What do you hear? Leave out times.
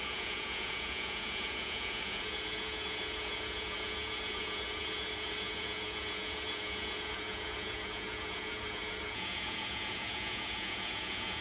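CNC lathe turning a large cast phosphor bronze bushing dry, without coolant.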